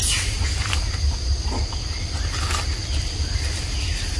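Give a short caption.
Steady high-pitched insect chorus, like crickets or cicadas, running under a strong low rumble.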